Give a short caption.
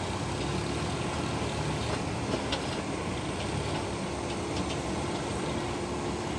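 Tractor diesel engine running steadily, a continuous hum with no change in speed.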